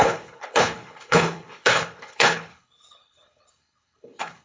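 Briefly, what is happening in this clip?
Wet laundry beaten by hand against a stone washing slab.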